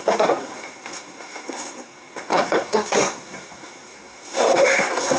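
Steel parts of a field-stripped SKS rifle being handled and set down on a wooden board: a few sharp clinks and knocks, then a longer clatter near the end.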